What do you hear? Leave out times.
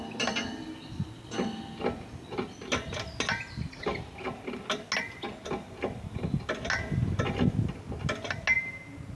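Quick irregular clicks and rattles in a wire goldfinch cage, with a few short high chirps.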